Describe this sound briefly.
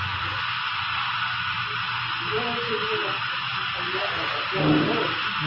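Steady hiss with faint, muffled voices and sounds underneath, like several recordings playing over one another at once. A few brief louder blips stand out.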